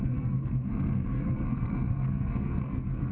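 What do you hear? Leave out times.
Steady rumble of wind and road noise on a GoPro camera moving along a country lane, with a constant low hum and no break.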